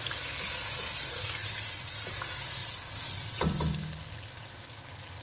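Yogurt-marinated chicken sizzling in hot oil with sautéed onions over a high flame while being stirred with a wooden spatula; the sizzle slowly dies down.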